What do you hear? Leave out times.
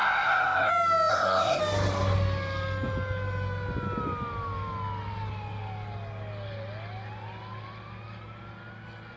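A 1968 Seagrave FWD fire truck's siren wails up and down repeatedly, with the truck's engine running steadily underneath.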